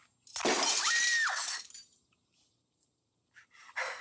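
A glass bowl of water and glass marbles knocking over onto carpet: about a second of loud splashing and clattering, starting about half a second in. A brief high squeal rises over it partway through.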